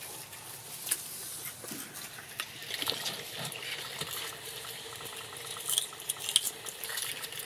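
Macaques eating fruit close by: wet chewing and smacking, with scattered small clicks and brief scuffles among the group.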